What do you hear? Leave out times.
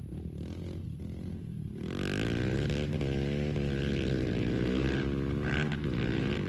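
Two dirt bikes' engines revving as they ride, the pitch climbing and dropping with throttle and gear changes.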